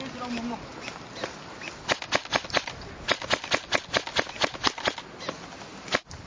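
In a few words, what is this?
airsoft gun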